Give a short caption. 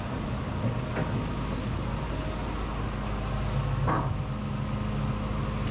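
Komatsu PC210LC-11 excavator's six-cylinder diesel engine idling with a steady low rumble.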